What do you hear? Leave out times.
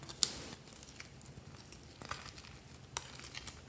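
Hands working glossy slime: a run of small sticky clicks, crackles and squelches as it is pressed, stretched and folded.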